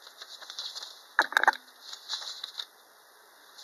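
Paper and plastic packaging rustling and crinkling as a cardboard box is unpacked by hand, with a brief louder burst of crackling about one and a half seconds in.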